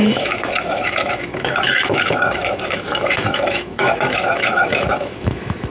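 Metal spoon stirring a dry mix of crushed Goldfish crackers, flour and garlic powder in a bowl, scraping and clinking irregularly against the side, with one sharper clink about four seconds in.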